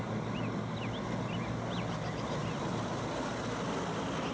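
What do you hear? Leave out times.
A Mack semi-truck's diesel engine running steadily as the truck drives along a road.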